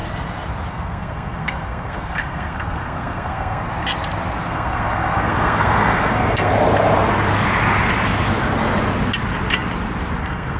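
Cable come-along lever winch: a handful of sharp metallic clicks spaced well apart, as its ratchet pawls are released and re-engaged during a let-down under tension. A passing vehicle swells and fades in the middle.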